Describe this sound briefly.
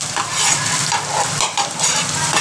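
Garlic cloves sizzling in a spoonful of oil in a kadai, stirred with a spatula that scrapes and clicks against the pan in quick, irregular strokes over the steady sizzle.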